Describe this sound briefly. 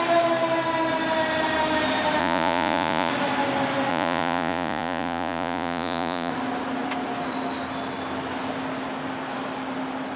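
Fire engine sirens sounding as the engines pull out and drive off, over the engine noise of the trucks.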